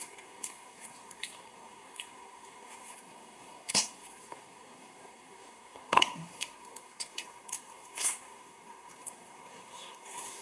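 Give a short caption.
Close-miked eating by hand: chewing and mouth sounds of rice and chicken curry, with many small clicks of fingers and food against a metal plate.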